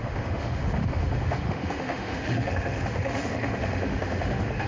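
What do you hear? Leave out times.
Steady low city rumble with many light, irregular clicks, like a train or heavy traffic running somewhere below.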